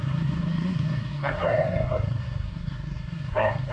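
A dog barking: one drawn-out bark about one and a half seconds in, then a quick run of short barks near the end. Under it, a low engine hum fades away.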